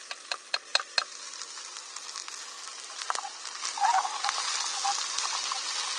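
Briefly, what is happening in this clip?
A portable gas camping stove burner runs with a steady low rush under a small pan.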